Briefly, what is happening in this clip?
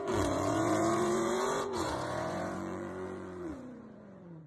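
Dodge Challenger SRT Hellcat's supercharged 6.2-litre V8 revved in several quick blips that die away.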